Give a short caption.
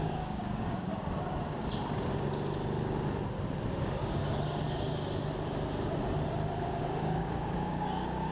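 Go-kart's small engine heard from on board, running hard through a lap.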